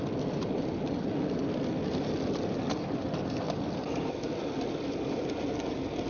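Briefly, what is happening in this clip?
Model railway goods train rolling along the track, heard from a camera riding on the train.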